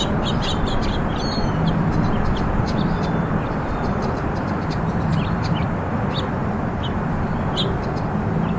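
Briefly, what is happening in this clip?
Lesser goldfinch singing.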